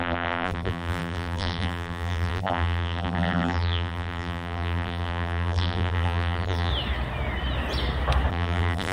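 A loud hiss cuts off under half a second in. Then birds chirp with short, high, falling calls over a faint, steady low rumble.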